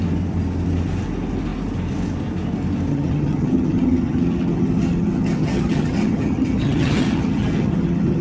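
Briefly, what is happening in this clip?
ZiU-682 trolleybus running, a steady hum whose pitch slowly rises and falls as it speeds up and slows down.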